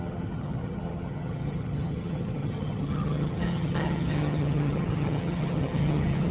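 Steady low mechanical hum, like a running engine or machine, with a few faint knocks.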